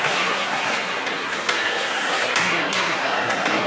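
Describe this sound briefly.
Ice hockey play in a rink: steady scraping and clatter of skates and sticks on the ice, with a few sharp knocks of puck or sticks, under spectators' voices.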